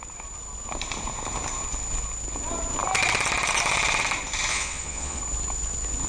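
A burst of automatic fire from an airsoft gun: more than a dozen rapid shots in about a second, a little past two and a half seconds in. Twigs and dead branches crackle and snap underfoot around it.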